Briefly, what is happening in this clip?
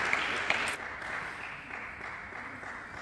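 Spectators applauding.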